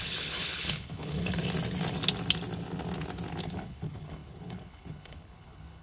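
Water spraying onto a potted Haworthia and splashing into a utility sink, in two bursts. The first stops about a second in and the second runs to about four seconds in, then it dwindles to dripping and trickling.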